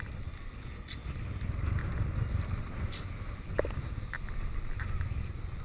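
Mountain bike being ridden on a singletrack trail: wind rumbling over the microphone, with scattered sharp clicks and rattles.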